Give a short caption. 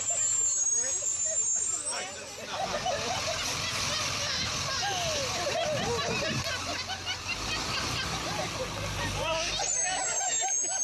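A small group of people laughing and talking over one another. Vehicle traffic passes in the background.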